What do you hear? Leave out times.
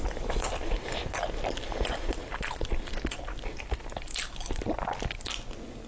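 A person biting into a sope and chewing it.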